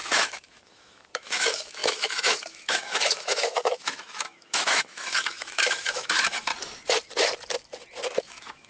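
Snow being scooped with a small metal snow shovel and packed into a metal kettle: repeated irregular crunching scrapes, with clinks of metal against the pot. A short pause comes about half a second in, before the scooping goes on.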